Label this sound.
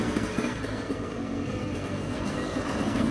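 motorcycle engine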